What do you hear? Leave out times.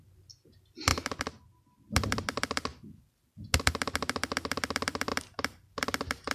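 Laptop keyboard being typed on in several bursts of rapid keystrokes with short pauses between.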